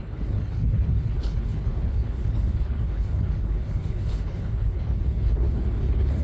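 Steady low rumble of a passenger ferry underway, heard from its deck, with a brief louder bump about half a second in and a few faint light clicks.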